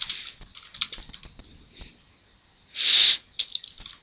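Computer keyboard typing in short irregular runs of key clicks. About three seconds in, a brief loud rush of noise, the loudest sound here, cuts across the clicks.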